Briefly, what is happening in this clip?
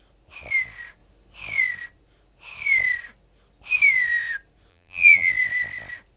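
Beatboxer's outward hummingbird whistle (uvula whistle), a mouth whistle combined with the uvula. Six high whistled phrases, the first and last longer, each gliding down in pitch with a rattly flutter running through it.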